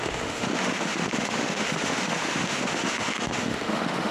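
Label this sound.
rain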